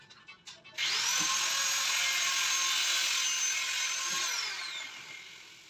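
Electric drill motor run free: it spins up sharply about half a second in, holds a steady high whine for about three and a half seconds, then winds down and fades.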